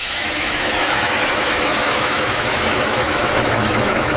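Water poured steadily into a hot stainless steel pan of dry-roasted vegetables, a loud hissing rush as it hits the hot metal and turns to steam. It starts suddenly and eases a little near the end.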